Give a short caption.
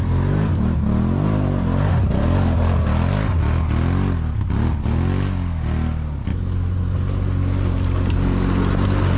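ATV engine revving up and down several times in quick succession.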